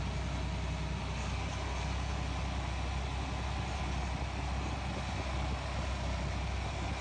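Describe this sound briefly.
Farm tractor engine running steadily with a deep, even drone, heard close up from the driver's seat.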